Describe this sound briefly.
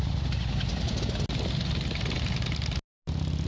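Motorcycle engine running with wind rushing over the microphone while riding, a loud, steady rumble and rush.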